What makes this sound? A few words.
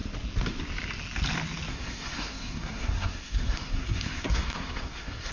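mountain bike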